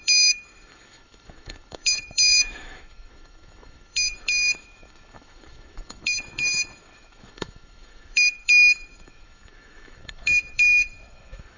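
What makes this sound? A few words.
beeper collar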